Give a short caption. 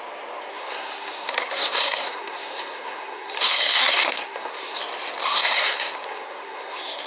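Cardboard cornstarch box being torn open by hand, strip by strip.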